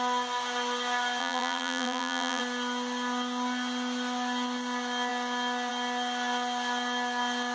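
Electric orbital finishing sander running with a steady, even hum, sanding down the grey pigmented texture coat on a wall with worn 150-grit sandpaper.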